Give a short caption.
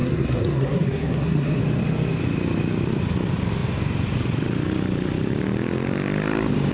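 Motorcycle engine running on the move, its pitch rising and falling with the throttle, over steady road and wind noise.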